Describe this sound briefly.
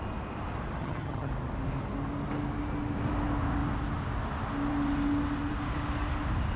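City street traffic: steady road noise of cars passing.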